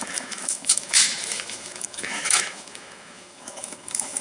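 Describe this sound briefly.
Hand tools clicking and clinking against rusty metal parts of a motorcycle frame during disassembly: scattered single sharp clicks.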